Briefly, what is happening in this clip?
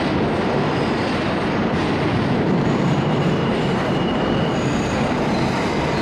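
R46 subway train running on the track, a loud steady rumble of wheels on rail with high-pitched wheel squeals coming and going several times.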